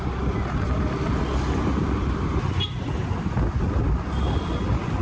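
Riding on a motor scooter: wind buffeting the microphone over the engine and road noise. Two short high beeps are heard, about three seconds in and again about a second and a half later.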